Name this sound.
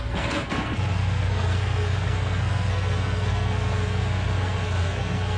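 diesel engine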